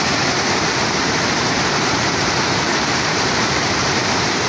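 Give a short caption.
Fast mountain stream rushing over boulders in white-water rapids: a steady, unbroken rush of water.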